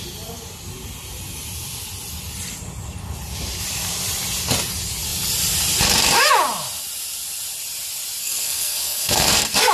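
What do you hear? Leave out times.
Pneumatic impact wrench taking the bolts out of a diesel engine's crankshaft pulley: several short, loud bursts of the tool hammering with its air exhaust hissing. The last burst is the longest, and the first and last wind down in pitch as the trigger is let go. Between the bursts there is a steady air hiss.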